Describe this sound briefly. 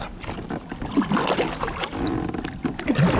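A kayak moving on the water: irregular knocks and splashes from the paddle and hull.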